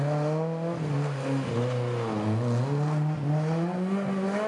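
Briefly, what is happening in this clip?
Rally cars driven hard one after another on a stage, their engines revving up and dropping back with each gear change and corner.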